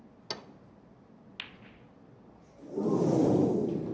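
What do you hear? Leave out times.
Snooker shot: a sharp click of cue tip on cue ball.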